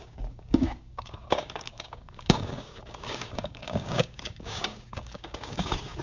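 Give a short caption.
Cardboard shipping boxes being torn open and rummaged through, with plastic wrapping crinkling and sharp knocks of boxes and parts being handled now and then.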